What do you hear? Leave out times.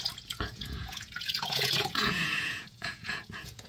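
Water splashing and dripping at a bathroom sink as a face is rinsed with cupped hands, in a run of irregular splashes.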